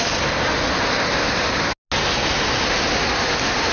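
Steady roar of floodwater pouring over the overflowing Sardar Sarovar Dam's spillway and crashing into the spray below. The recording drops out for a split second about two seconds in.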